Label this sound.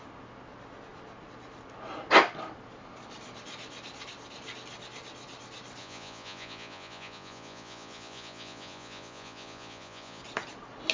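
sanding stick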